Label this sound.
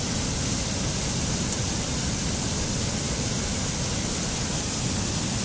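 stream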